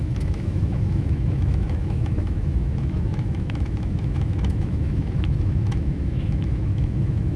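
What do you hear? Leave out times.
Steady low rumble of a jet airliner's engines and rushing air, heard inside the passenger cabin on final approach to landing.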